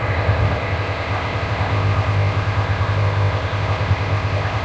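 Small tracked rice combine harvester running steadily, its engine and threshing machinery giving a loud, even drone.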